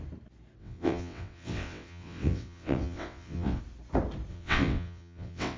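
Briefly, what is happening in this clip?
Irregular thumps and bangs of people scrambling through a house hallway: heavy running footsteps on a wooden floor and knocks against doors and walls, in a small echoing space.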